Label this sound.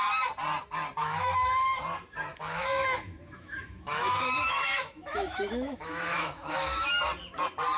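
goose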